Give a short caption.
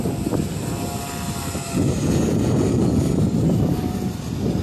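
Radio-controlled model helicopter flying past low overhead.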